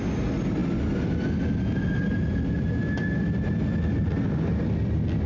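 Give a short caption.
Boeing 737-900ER's CFM56 jet engines spooling up for takeoff, heard from inside the cabin.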